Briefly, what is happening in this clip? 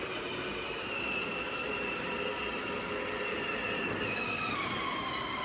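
Pilsan battery-powered ride-on toy jeep driving on a concrete garage floor: the electric motor and gearbox whine steadily over the rumble of its plastic wheels rolling.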